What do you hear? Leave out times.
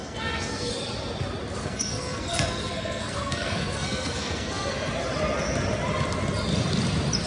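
A basketball dribbling and bouncing on a hardwood gym floor.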